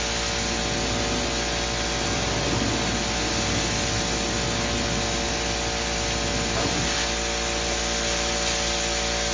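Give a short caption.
Gravity-feed air spray gun hissing steadily as it sprays paint, over a steady hum.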